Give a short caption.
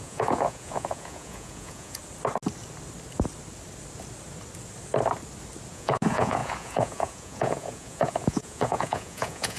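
Scattered sharp clicks and knocks as a stick rakes and prods through charcoal embers and roasted cashew nuts, coming singly or in small quick clusters.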